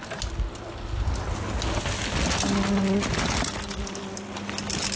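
Mountain bikes riding past over bare rock, with scattered clicks and knocks from tyres and bikes that are busiest about halfway through. A short low hum-like tone sounds about halfway through.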